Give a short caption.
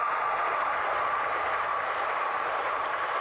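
NS Bombardier SLT electric multiple unit crossing a steel swing bridge.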